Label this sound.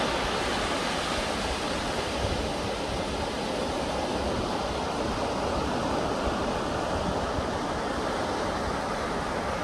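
ocean waves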